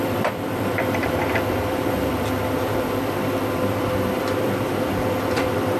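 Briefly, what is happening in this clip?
Chana dal boiling in an open pressure-cooker pot: a steady bubbling hiss over the electric cooktop's steady hum.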